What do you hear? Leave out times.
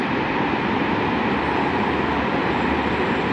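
Freight train wagons rolling steadily past on the track, a continuous rumble and rail noise.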